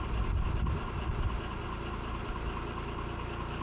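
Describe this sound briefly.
A vehicle engine running steadily at low revs.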